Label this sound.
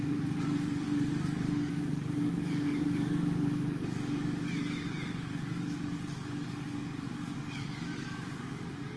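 engine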